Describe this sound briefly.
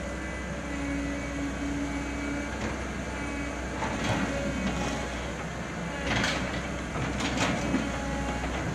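CAT hydraulic crawler excavator working: its diesel engine runs steadily under load while the bucket digs and drags wet mud, with about ten clanks and scrapes of the steel bucket scattered through.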